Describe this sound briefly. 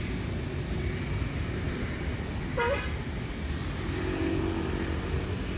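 Steady road-traffic noise from cars and motorbikes.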